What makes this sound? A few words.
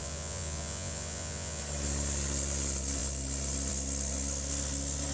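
tractor engine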